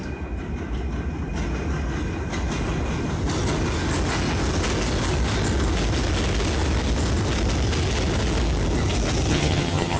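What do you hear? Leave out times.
A New York City subway train running into the elevated station and passing close along the platform.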